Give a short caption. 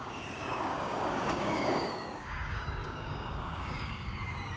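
Porsche 99X Electric Formula E car's electric drivetrain whining, rising in pitch as it accelerates.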